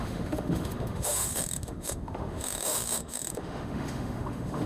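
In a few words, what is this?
fishing reel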